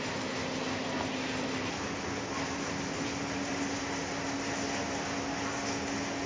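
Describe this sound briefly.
Railway station platform noise: a standing train's steady low hum over the general din of the station, with voices in the background.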